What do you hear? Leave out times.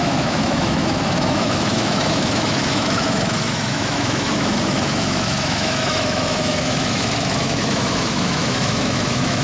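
Small gasoline go-kart engine running, its pitch rising and falling as it speeds up and slows.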